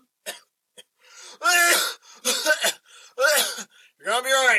Speech > Solo speech
Dusty in Here. Just a simple cough
Combat, Cough, Battle, Medical, War, Dusty